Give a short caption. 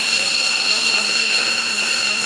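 F-15J fighter's jet turbine running steadily on the ground during engine start: an even, high-pitched whine over a broad rush of jet noise, with no change in pitch.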